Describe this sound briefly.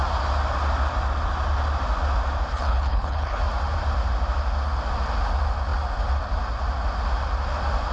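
Steady noise of a car driving along a wet road: a heavy low rumble with an even hiss of tyres and wind on top.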